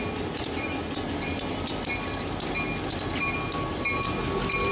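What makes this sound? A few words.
diesel locomotive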